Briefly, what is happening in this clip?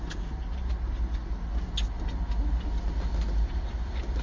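Steady low rumble of an idling truck engine heard inside the cab, with a few scattered sharp clicks from eating: chewing, and chopsticks on a plastic lunch tray.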